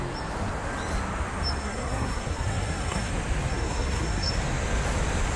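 A low rumble that slowly grows louder, with a few faint, short, high bird chirps a second or so apart.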